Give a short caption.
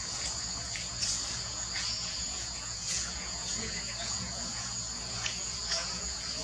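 Steady high-pitched insect chorus in surrounding vegetation, with a few faint scattered clicks.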